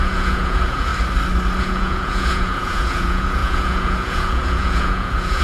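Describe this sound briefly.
Jet ski engine running under way.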